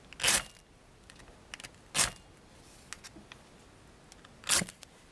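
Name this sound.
fire steel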